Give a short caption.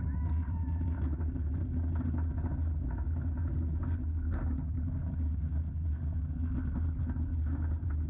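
Steel roller coaster train (a Bolliger & Mabillard floorless coaster) running along its track at speed, heard from the front seat as a steady, loud low rumble of wheels on rail mixed with wind rushing over the microphone.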